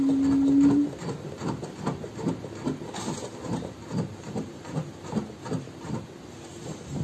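Light, irregular tapping and scraping of fingers handling the plastic casing of a Mademoiselle Toga Cut It All die-cutting machine. A brief steady tone opens the sound and lasts about a second.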